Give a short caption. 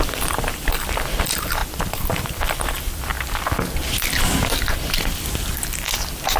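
A person chewing a mouthful of gravy-dipped chicken wrap: many sharp, wet mouth smacks and clicks in quick, uneven succession.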